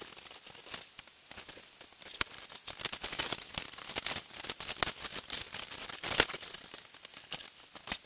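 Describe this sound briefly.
Hard plastic model-kit parts clicking, tapping and rattling as they are handled and fitted together, with light rustling. Sharp clicks are scattered throughout.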